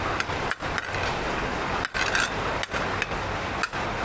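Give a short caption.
A metal serving spoon tapping and scraping on a ceramic plate of biryani rice, over a steady rushing background noise that drops out briefly several times.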